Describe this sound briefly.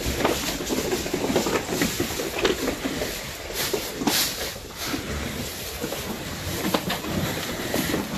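Young Dorper sheep feeding together at a wooden trough and shuffling on straw bedding: continuous irregular rustling with many small knocks and clicks.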